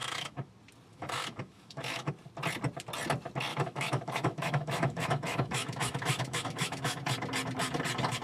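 Hand ratchet with a 10 mm socket clicking as it backs out a rusted bolt. The first few strokes are short and spaced apart. From about two and a half seconds in, the clicking turns fast and even, about six clicks a second, as the bolt runs out freely.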